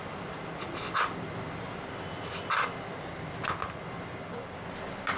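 Kitchen knife on a plastic cutting board while orange segments are peeled and cut: a handful of short, sharp scrapes and taps. There is one near one second and a slightly longer one just before three seconds, then two quick pairs near four and five seconds, over a steady low background hum.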